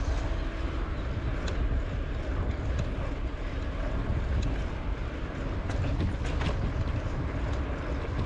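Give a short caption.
Wind rushing over the microphone of a moving bicycle on an asphalt road: a steady low rumble with a few faint clicks.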